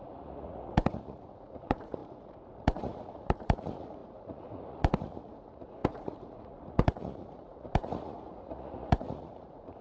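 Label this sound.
firework cake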